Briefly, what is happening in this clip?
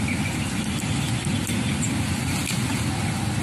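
Hands splitting open annatto (atsuete) pods, giving a few faint cracks and clicks as the pods part and the seeds are handled. Under it runs a steady low outdoor rumble with faint high chirps.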